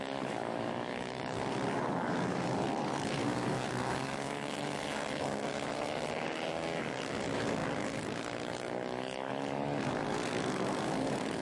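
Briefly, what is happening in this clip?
Several 250 cc racing kart engines buzzing together, their pitches repeatedly rising and falling as the karts accelerate and back off through the corners.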